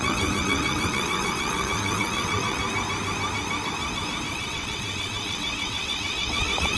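Class 444 Siemens Desiro electric multiple unit accelerating out of the station, its traction motors giving a high whine of several tones with a low hum beneath that fades about halfway through.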